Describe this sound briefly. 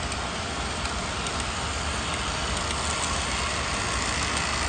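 N-gauge model train running past close by.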